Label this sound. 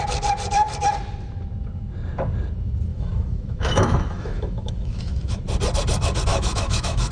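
file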